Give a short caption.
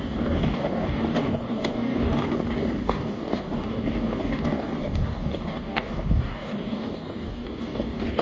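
Mountain bike ridden fast over a dirt forest trail: a steady rumble of tyres and riding noise with frequent short knocks and rattles as the bike goes over bumps, and a steady low hum underneath.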